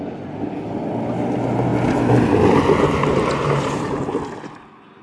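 Ziesel tracked electric off-road wheelchair driving past on gravel: a motor whine with its rubber tracks crunching over the stones. It grows louder to a peak about halfway through, then fades away near the end.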